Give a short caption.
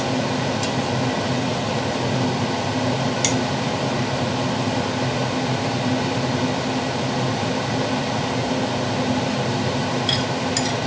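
Metal tongs clinking a few separate times against a frying pan and plate as noodles are lifted across, over a steady mechanical hum.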